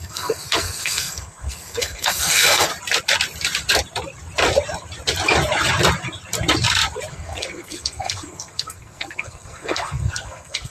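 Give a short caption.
Irregular small clicks and taps.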